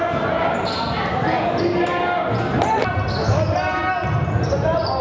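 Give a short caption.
Live game sound from a high school basketball game: a steady babble of crowd and player voices and shouts, with the ball thudding on the hardwood court, echoing in a large gym.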